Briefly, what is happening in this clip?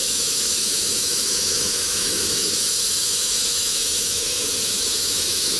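Gravity-feed paint spray gun hissing as compressed air atomises blue paint onto a car fender.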